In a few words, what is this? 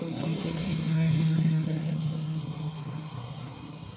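engine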